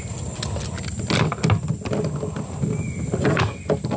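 Several knocks, clicks and rattles as a fishing rod and a just-landed giant freshwater prawn are handled in a small wooden boat, with louder thuds about one and a half and three and a half seconds in. A steady high insect whine runs underneath.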